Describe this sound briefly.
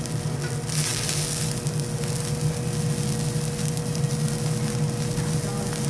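A thick wagyu steak sizzling as it sears on a teppanyaki griddle, a steady crackling hiss.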